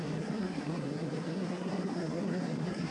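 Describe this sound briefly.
Waves breaking and washing up a sandy beach, with wind buffeting the microphone.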